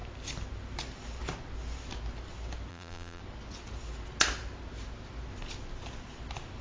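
2020 Panini Chronicles baseball cards being flipped through one at a time in the hand: soft sliding with a series of short, sharp card snaps, the loudest about four and a half seconds in.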